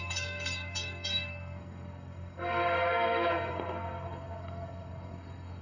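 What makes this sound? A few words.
train horn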